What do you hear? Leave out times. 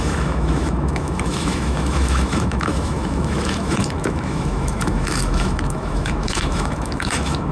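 Hand squeezing and kneading soft slime in a plastic tub, giving faint squishes and scattered sharp pops and crackles.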